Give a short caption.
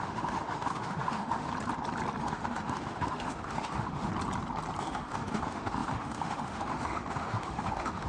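Many horses walking in a procession, their hooves clip-clopping on cobbled stone paving in a dense, continuous clatter of overlapping hoof strikes.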